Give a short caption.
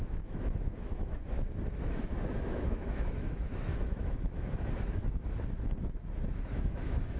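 Freight cars of a long mixed freight train rolling past close by: a steady rumble of steel wheels on rail, broken by repeated clacks as the wheels cross rail joints.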